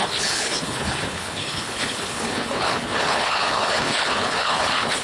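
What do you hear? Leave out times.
Garden hose spray nozzle jetting water onto a chainsaw, a steady spattering hiss that surges as the spray moves over the housing and bar.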